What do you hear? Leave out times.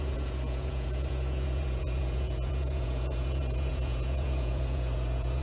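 Kubota U17 mini excavator's three-cylinder diesel engine running steadily as the machine tracks along and works its boom, hauling whole trees over the snow.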